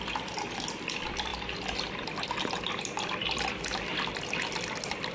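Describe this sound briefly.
Thin streams of water pouring from three small pipe spouts into a tabletop aquarium. The sound is a steady trickling and splashing.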